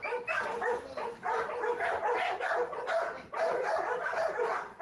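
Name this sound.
dog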